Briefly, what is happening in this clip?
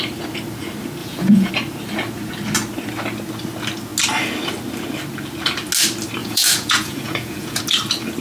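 Close-miked eating: soft chewing and mouth sounds with scattered sharp clicks.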